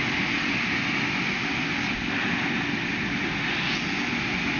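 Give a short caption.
The rollover car wash's blower dryers running, a steady loud blast of air over the car body as the machine dries it.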